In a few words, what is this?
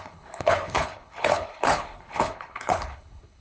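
taps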